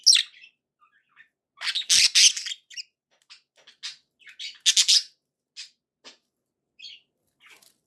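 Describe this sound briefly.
Several pet budgerigars chirping and chattering in short bursts.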